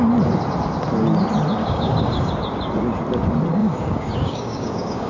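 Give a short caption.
Class 55 Deltic diesel locomotive approaching in the distance, its twin Napier Deltic two-stroke engines heard as a faint, steady drone, with birds chirping over it.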